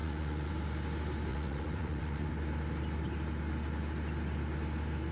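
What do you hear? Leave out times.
Diesel generator set running steadily, a constant low drone with no change in speed.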